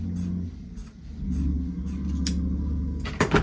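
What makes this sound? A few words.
scissors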